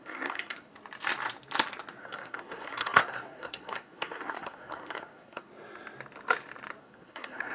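Plastic pouch of sauerkraut crinkling and crackling as it is handled and opened, with irregular sharp crackles, the loudest about three seconds in and another past six seconds.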